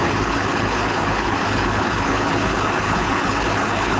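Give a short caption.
Engine of a truck-mounted water-well drilling rig running loudly and steadily.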